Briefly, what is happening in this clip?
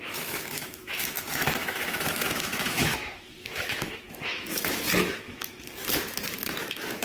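Packing tape on a cardboard shipping box being slit with a box cutter and torn open.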